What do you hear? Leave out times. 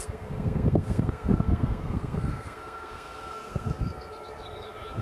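Wind buffeting the microphone in irregular gusts, over the steady, faint whine of a distant Boeing 737's jet engines as it rolls along the runway.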